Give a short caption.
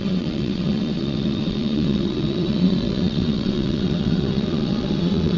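Rescue helicopter's turbine engine spooling up on the ground.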